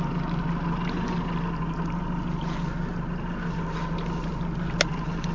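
Fishing boat's engine running steadily with a low, even hum. A single sharp click comes about four and a half seconds in.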